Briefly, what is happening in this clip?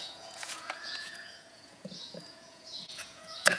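Large knife chopping shallots on a wooden chopping block: two runs of fast, even strokes.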